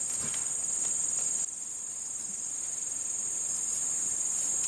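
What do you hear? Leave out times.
Steady high-pitched insect chorus, with scattered light clicks and a brief rustle from split bamboo strips being handled and woven.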